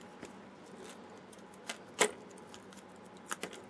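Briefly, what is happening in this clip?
Pliers cracking apart a small capacitor's brittle plastic casing: scattered sharp snaps and clicks.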